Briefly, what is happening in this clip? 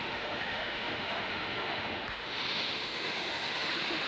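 Steady rush of flowing water from a mountain stream and waterfall, with a few faint clicks.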